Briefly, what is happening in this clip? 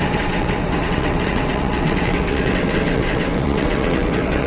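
Steady mechanical drone of a RORO ship's machinery as its folding stern ramp is hoisted up to close. The drone carries a few steady hum tones and runs without break or change.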